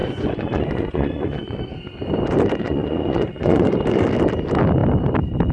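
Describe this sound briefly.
Wind buffeting the microphone in irregular gusts, a loud rising-and-falling rumbling hiss, with a faint steady high tone underneath.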